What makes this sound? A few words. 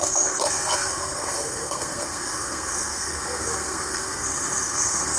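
steel utensils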